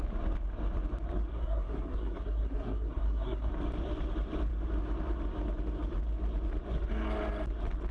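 Steady wind rumble buffeting the handlebar-mounted camera's microphone as a mountain bike rides at speed on asphalt, with tyre noise from the road. A short tone rises out of the rumble about seven seconds in.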